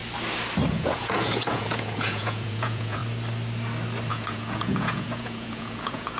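Handling noise as an insulated wire is pushed through a hole in a plastic cap: a few sharp clicks, the loudest two about a second in, then light scattered ticks, over a low steady hum.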